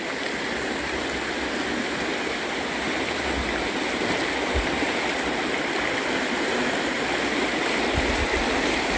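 Steady rushing hiss of the flowing Laba River.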